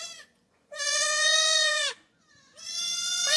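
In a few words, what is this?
goat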